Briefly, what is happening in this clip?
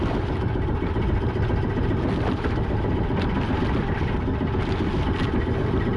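Fishing boat's engine running steadily, a continuous low rumble with scattered short knocks or clatters over it.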